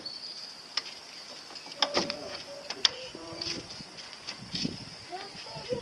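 Small-boat rigging being handled at a dinghy's mast: sharp clicks and knocks of rope and fittings, with a few short squeaky tones in the middle, over a steady high insect chirring.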